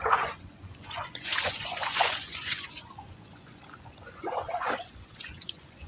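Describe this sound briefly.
Water being poured and splashed over a dog being bathed, in three short bursts with quieter trickling between them.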